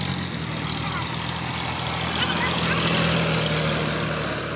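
Fiat 480 tractor's three-cylinder diesel engine running steadily, getting a little louder through the middle and easing off near the end.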